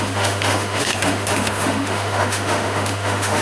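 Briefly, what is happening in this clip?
Ardo A 500L front-loading washing machine tumbling its drum during the wash phase of a 60° cotton cycle: a steady hum with laundry and soapy water sloshing, and scattered small clicks and knocks against the drum.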